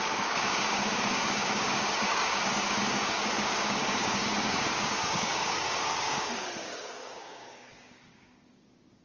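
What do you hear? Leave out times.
Drill spinning a rubber decal-eraser wheel against the school bus's painted side panel, rubbing off decal.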